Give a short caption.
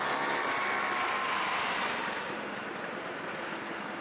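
Motorcycle engines running.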